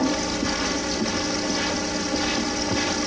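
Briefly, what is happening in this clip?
Steady sizzling from a frying pan of food cooking in oil, over a low hum, with two brief louder sounds.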